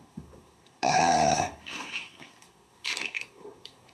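A woman's single loud, deep burp about a second in, lasting under a second. A short crackle follows a couple of seconds later.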